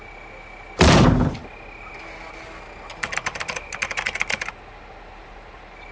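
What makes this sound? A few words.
keyboard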